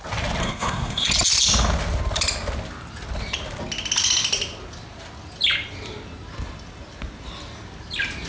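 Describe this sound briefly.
Flock of budgerigars chirping and chattering, with wings flapping as birds take off and fly between perches.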